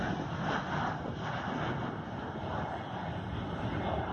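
Allegiant Air Airbus A320-family airliner's jet engines at full power as it climbs away just after takeoff: a loud, steady rushing rumble.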